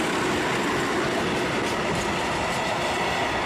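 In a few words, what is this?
freight train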